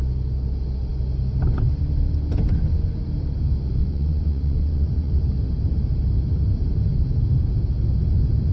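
Steady low road and engine rumble heard from inside a car's cabin as it rolls slowly along a paved lane, with two light knocks about one and a half and two and a half seconds in.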